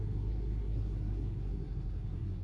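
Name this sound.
car exhaust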